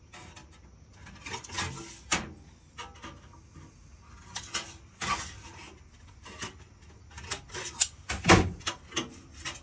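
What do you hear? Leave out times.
Thin sheet-metal flashing being cut and bent by hand: irregular clicks and snips from metal snips, with the sheet rattling and flexing.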